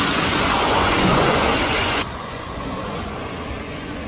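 Do-Dodonpa roller coaster's compressed-air launch system sending off a train: a loud, steady rushing hiss with a low rumble swelling about a second in, cutting off suddenly about two seconds in. After that there is a quieter outdoor background.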